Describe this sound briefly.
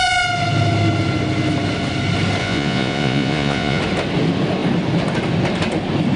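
Locomotive horn blowing loud at close range.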